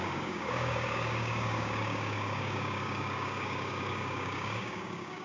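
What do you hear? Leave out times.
Sonalika tractor's diesel engine running steadily as the tractor creeps forward pulling a loaded trailer.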